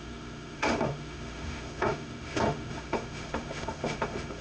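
Screwdriver tightening a metal screw that mounts a Corsair H60 water cooler's radiator to the case: a few faint, irregular clicks and ticks, the clearest about a second and two to two and a half seconds in, then lighter ticks.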